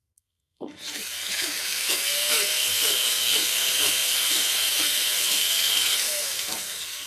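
Electric hand drill spinning a motorcycle engine valve against its seat with grinding compound, lapping the valve to stop a compression leak. The drill starts about half a second in and runs steadily with a whine and a regular scraping tick, then spins down near the end.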